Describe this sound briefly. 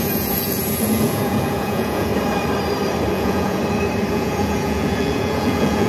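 Cars of a long CN freight train rolling past, with steady metallic wheel squeal over the rolling noise.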